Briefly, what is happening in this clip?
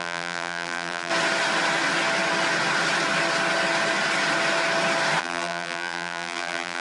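Plastic recycling extruder line running steadily: a continuous machine drone with several steady whining tones held over it.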